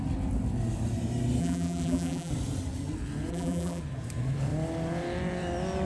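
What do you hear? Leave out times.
Autograss race cars racing on a dirt track, several engines revving hard and rising and falling in pitch as they pass.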